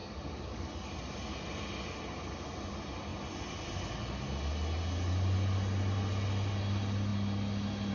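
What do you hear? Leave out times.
Airbus A350-900's Rolls-Royce Trent XWB jet engines running at taxi power, a loud steady jet noise.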